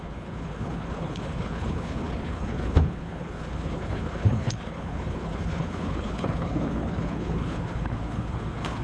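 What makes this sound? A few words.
metal tool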